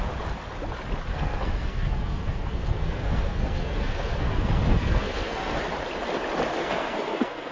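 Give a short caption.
Sea waves washing over shore rocks, with wind gusting across the microphone.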